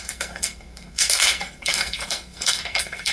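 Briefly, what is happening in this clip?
A small zip-lock plastic pouch being opened and handled.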